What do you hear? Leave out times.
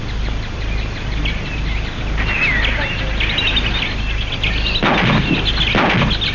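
Small birds chirping over a steady background hiss.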